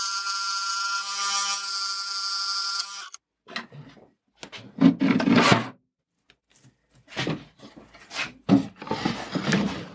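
Bandsaw cutting a small piece of plywood: a steady whine with hiss over it, which cuts off suddenly about three seconds in. After that come irregular knocks and rubbing of wooden parts being handled.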